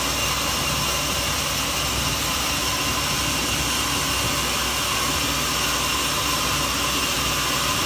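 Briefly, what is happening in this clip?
Sawmill machinery running steadily: a continuous mechanical drone with a faint steady whine over it.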